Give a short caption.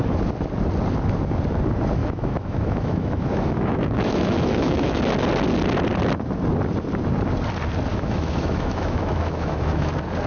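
Wind rushing over the microphone on a moving sledge, with the hiss of sledge runners sliding over snow.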